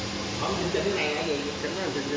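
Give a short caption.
Steady mechanical running noise with a constant low hum from a running automatic 20-litre water-bottle filling machine and its pumps.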